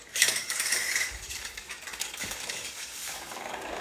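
A sliding glass door being pulled open along its track, giving an uneven rattling, scraping run that starts about a third of a second in and eases off after about three seconds.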